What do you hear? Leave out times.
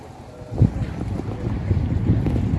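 Wind buffeting the phone's microphone.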